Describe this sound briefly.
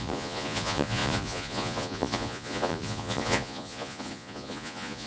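Two sheep feeding from a sheet on concrete: irregular small clicks, rustles and hoof steps as they eat and shuffle.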